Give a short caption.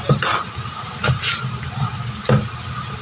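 Kitchen knife slicing a red bell pepper on a wooden chopping board: irregular taps and knocks of the blade striking the board, a few of them sharper and louder.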